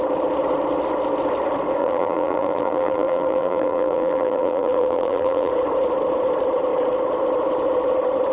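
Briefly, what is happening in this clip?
Yamaha Midnight Star 1900's V-twin engine running steadily under way, its pitch drifting slowly up and down with the throttle through the bends.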